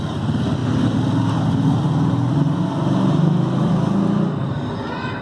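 Steady low mechanical drone, like a running engine, with a fluttering pulse.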